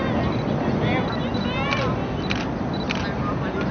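Voices of a group of people outdoors over a steady background noise, broken by four sharp clicks or knocks spread over the few seconds.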